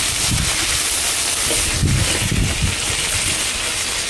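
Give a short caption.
Whole koi fish (climbing perch) sizzling as they shallow-fry in hot oil in an aluminium kadai, with a metal spatula scraping and tapping now and then as they are turned.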